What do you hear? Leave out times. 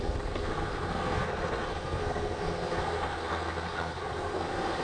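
Light helicopter running close to the ground, its rotor beating steadily over the steady whine of its engine.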